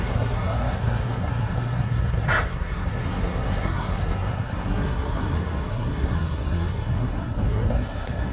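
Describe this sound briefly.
Pickup truck engine running on the move, rising in pitch as it speeds up shortly before a sudden cut.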